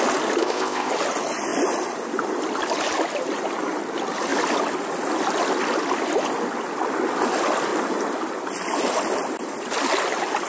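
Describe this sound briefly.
Steady rushing noise of flowing water, like a stream, wavering slightly in level.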